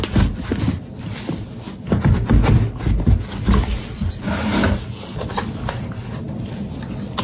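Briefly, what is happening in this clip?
Homelite Super 2 chainsaw's engine assembly being slid back into its plastic housing.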